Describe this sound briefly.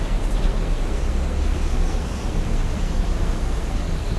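Steady low rumble of outdoor street ambience at a level crossing, with a car passing over the crossing and a few faint high chirps.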